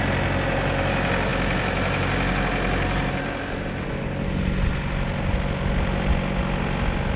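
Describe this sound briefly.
Avro Lancaster's Rolls-Royce Merlin piston engines running steadily during a ground engine run.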